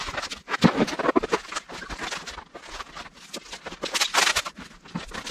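Sped-up work sounds of plastic dimpled underlayment (DMX 1-Step) being unrolled and laid on a concrete floor: rapid, irregular rustling, clatter and knocks.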